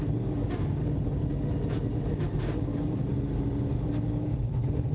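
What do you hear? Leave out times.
Open sportsman dirt modified's small-block V8 running at low speed, heard from on board at close range, with light throttle changes.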